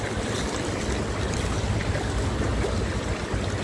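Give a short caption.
Floodwater rushing and sloshing around the truck's wheels, with the low steady drone of a heavy truck's diesel engine underneath.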